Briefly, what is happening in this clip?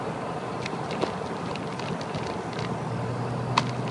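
Car engine and road noise heard from inside the cabin while driving.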